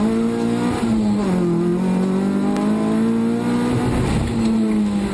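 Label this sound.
car engine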